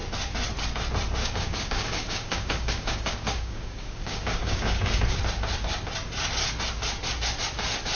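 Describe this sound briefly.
Paintbrush scrubbing oil paint onto a stretched canvas: a rubbing sound of rapid, repeated brush strokes, broken by a few brief pauses.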